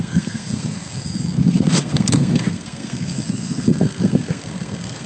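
Spinning reel being cranked against a hooked chain pickerel, a rapid whirring, ticking rattle of the reel's gears, louder about two seconds in.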